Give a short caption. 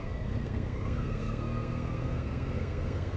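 Adventure motorcycle running at road speed, with a steady low engine rumble and road noise.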